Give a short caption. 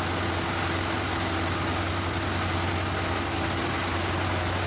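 Loud, steady din of a ship's engine room with its diesel engines running: a deep hum underneath and a thin high whine held steady on top.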